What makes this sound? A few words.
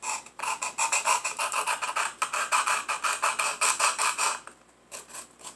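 sandpaper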